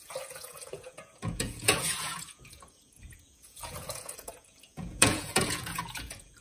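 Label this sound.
liquid pouring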